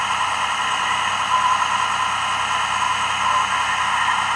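Steady hiss with a faint hum, unchanging throughout, with no distinct events.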